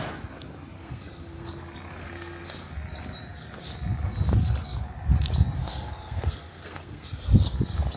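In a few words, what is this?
traffic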